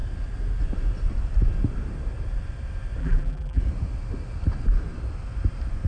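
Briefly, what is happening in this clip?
A dirt bike rolling slowly down a rocky trail.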